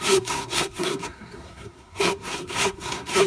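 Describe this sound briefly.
Hand saw cutting through a pressure-treated board in quick, even back-and-forth strokes, with a steady ringing tone from the blade under the strokes.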